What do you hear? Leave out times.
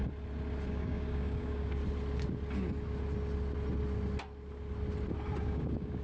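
Kubota compact tractor's diesel engine idling steadily, holding its loader bucket raised, with a few short knocks as the washing machine is shifted on the deck.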